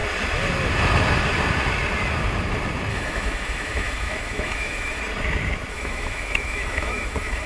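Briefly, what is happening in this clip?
Steady wind noise on a paraglider pilot's harness-mounted camera microphone in flight.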